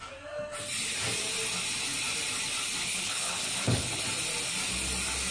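A steady hiss starts suddenly about a second in and carries on, with a single knock near the middle.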